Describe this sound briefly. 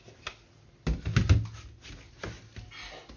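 Wooden wall shelves being set down on a tabletop.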